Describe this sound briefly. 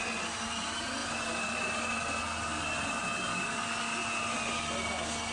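Radio-controlled scale truck driving: a whine from its electric motor and gearbox that drifts up and down in pitch over a steady low drone.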